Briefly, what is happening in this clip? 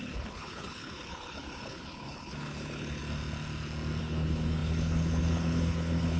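Tohatsu 3.5 hp outboard motor running steadily under way, pushing a small inflatable boat.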